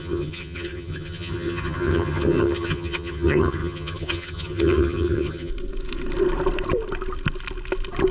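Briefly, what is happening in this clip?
Water gurgling and sloshing in irregular surges over a steady low hum.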